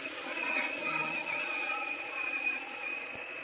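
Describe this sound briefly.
Litheli U20 cordless 20-volt mini chainsaw running with a steady high whine.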